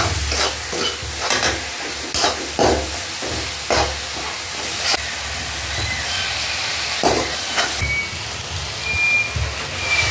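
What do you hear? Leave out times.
Onion-tomato masala frying and sizzling in a metal kadhai while a metal spatula stirs it, scraping and clicking against the pan again and again.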